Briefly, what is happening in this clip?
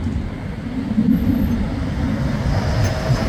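Wind and steady street traffic as a Bombardier Flexity 2 light-rail tram moves off from a stop.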